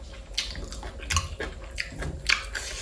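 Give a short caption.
A person chewing food close to the microphone.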